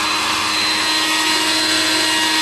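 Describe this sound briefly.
Jug blender motor running at its highest setting with a pair of wired earbuds inside and no water, shredding them.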